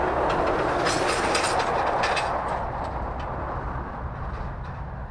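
Distant passing vehicle: a steady rushing noise with scattered light clicks, loudest in the first half, then slowly fading away.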